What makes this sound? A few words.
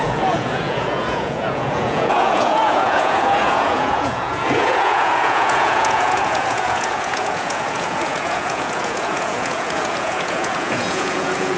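crowd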